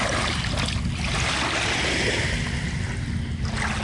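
Shallow bay water lapping and splashing as a small dog wades in and swims out, with wind rumbling on the microphone.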